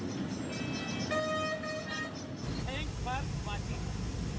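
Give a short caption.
Heavy truck engine and street traffic rumbling steadily, with vehicle horns sounding.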